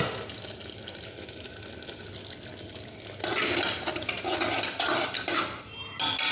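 A spoon stirring and scraping a sizzling tomato and onion mixture in a metal pot, with the scraping heaviest from about three and a half seconds in. A few loud metal clanks come near the end.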